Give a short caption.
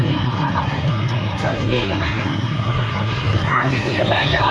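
Busy market street ambience: a steady low rumble of traffic under people talking.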